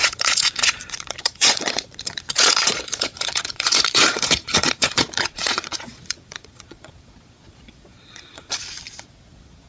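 A trading card pack's wrapper being torn open and crinkled by hand, with a sharp rip about one and a half seconds in. The crinkling stops about five and a half seconds in, followed by one brief rustle near the end.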